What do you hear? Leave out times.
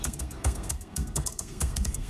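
Typing on a laptop keyboard.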